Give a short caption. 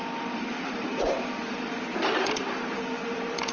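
JCB JS215 tracked excavator's diesel engine running steadily under digging load.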